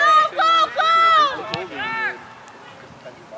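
Several people shouting short, high calls across a soccer field, loud in the first half, with one sharp knock about one and a half seconds in; then it falls quieter.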